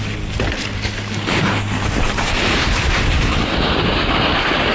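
Mountain bike riding downhill: wind rushing over the microphone together with tyres rolling over dirt and snow, with a few clicks and knocks from the bike at first. The rush grows louder about one and a half seconds in and stays steady.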